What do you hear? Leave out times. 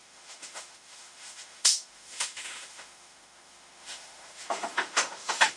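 Scattered clicks and knocks of tools and cable being handled on a wooden workbench.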